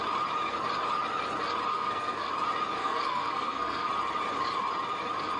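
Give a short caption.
Dean Smith & Grace Type 21 lathe cutting a grade 5 titanium bar.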